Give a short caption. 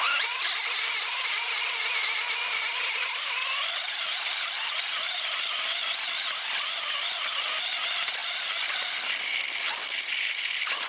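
RC car's motor and drivetrain whining close up from on board, the pitch rising and falling as it speeds up and slows, with tyres running through grass.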